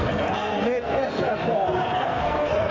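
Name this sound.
basketball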